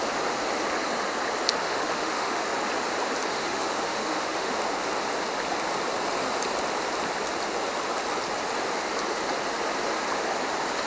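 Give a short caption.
Shallow muddy river flowing over rocks: a steady rushing of water.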